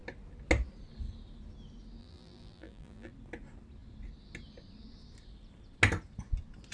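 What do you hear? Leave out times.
Scattered sharp clicks and knocks of a small powder-coated metal lamp being put back together by hand, with its lens bezel and case parts handled and fitted. About a dozen separate taps with quiet between them.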